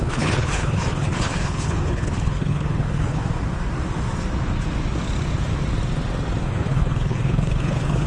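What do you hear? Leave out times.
Steady driving noise of a car on the road: a low engine and tyre hum.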